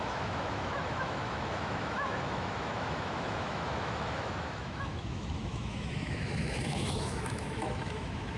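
Steady wind noise on the microphone. About six and a half seconds in, a bicycle rides past on gravel: a brief swell of tyre noise that fades as it moves away.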